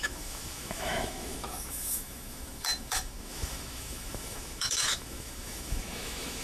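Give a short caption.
Ball powder being tipped from a metal scale pan through a plastic funnel into a .30-06 rifle case. It is mostly quiet.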